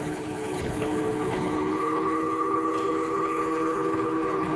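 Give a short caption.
Steam locomotive's chime whistle blowing.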